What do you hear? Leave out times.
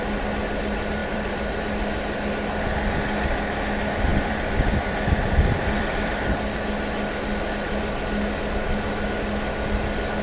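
Diesel railway engine running at idle: a steady low hum throughout, with a few brief louder low rumbles.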